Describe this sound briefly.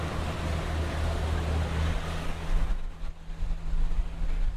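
Water rushing along the hull of a diesel trawler under way, with wind buffeting the microphone over a steady low engine hum.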